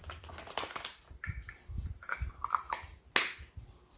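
Light clicks and taps of small plastic toiletry bottles being handled, with a sharper click about three and a half seconds in and a few faint squeaks in between.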